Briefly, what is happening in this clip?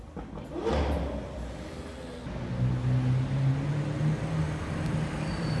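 A Lamborghini's engine revving and accelerating away.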